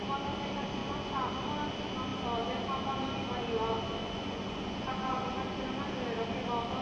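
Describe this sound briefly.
Steady hum and whir of a W7 series shinkansen train standing at a station platform.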